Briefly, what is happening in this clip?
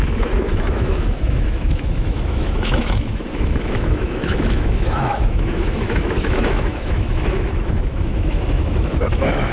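Mountain bike ridden fast down a packed-dirt flow trail: a steady loud rush of tyre roll and wind on the camera's microphone, with the bike's chain and frame clattering over bumps and berms.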